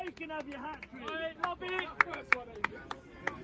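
Scattered hand clapping from a few people, with distant shouting, as a goal is celebrated. The claps are sharp and irregular rather than one steady round of applause.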